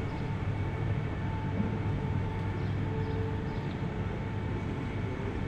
moving in between noises from various ventilations and air conditioners, in the yard behind UNI hotel
(SD702, Audio Technica BP4025)